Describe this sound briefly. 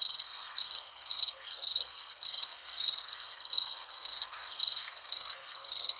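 Crickets chirping steadily.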